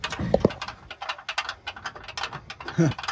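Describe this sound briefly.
Irregular metallic clicks and clinks of an engine-mount bolt and mount being worked by hand to line them up on a small-block Chevy.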